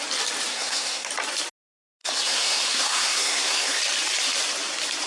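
Outdoor forest background noise, an even hiss, with two sharp clicks about a second in; the sound cuts out completely for about half a second, then the hiss resumes.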